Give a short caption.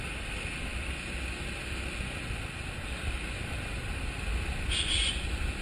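Motorcycle under way in slow city traffic: steady engine and road noise with wind rumble on the microphone.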